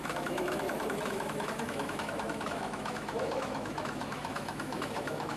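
A machine running with a fast, even clatter of ticks, several each second, steady throughout.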